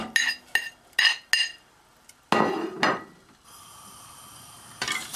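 A metal utensil clinking against a stainless steel saucepan about six times in quick succession, each clink ringing briefly, as sugar is added to the pan. A longer rough scraping rustle follows in the middle, then a steady faint hiss and another short scrape near the end.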